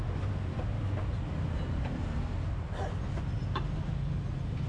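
Steady low engine rumble of street traffic, with a few faint knocks about three to four seconds in.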